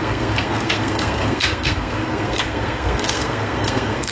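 Chewing on crispy fried chicken pakoras: irregular short crunchy clicks over a steady low hum.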